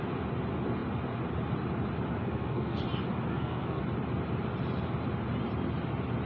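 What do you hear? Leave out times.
Mercedes-Benz Citaro diesel city bus running, heard from inside the cabin as it drives along: a steady drone of engine and road noise.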